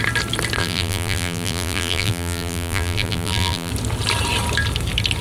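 Banana-batter sweets sizzling and crackling in hot oil in an aluminium karahi, with a slotted metal spoon stirring them and scraping against the pan.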